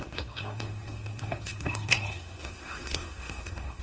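Close-miked chewing of spicy noodle soup, with many quick wet mouth clicks and smacks.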